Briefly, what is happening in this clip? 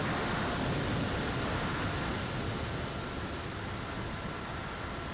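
Steady rush of wind and propeller noise from an electric-powered Skywalker FPV plane in cruising flight, heard on its onboard camera's microphone.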